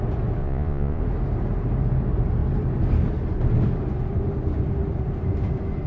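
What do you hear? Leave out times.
Inside a San Francisco Muni city bus on the move: a steady engine and road rumble with a constant whine.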